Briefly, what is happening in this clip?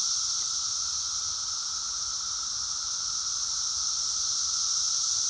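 Brood X 17-year periodical cicadas in full chorus: a steady, ear-splitting, high-pitched drone that never breaks, with a fainter lower steady tone beneath it.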